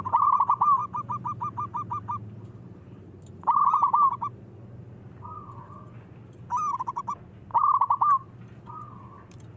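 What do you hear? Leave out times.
Zebra dove (perkutut) cooing.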